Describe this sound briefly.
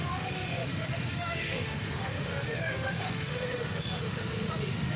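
A crowd of men's voices shouting together over a loud, steady low rumble.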